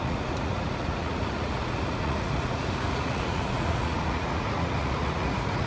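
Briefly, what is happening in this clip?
Diesel engine of a Hino intercity bus running steadily as the bus pulls out of its bay and drives slowly past close by.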